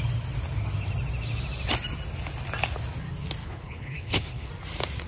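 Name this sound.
hoe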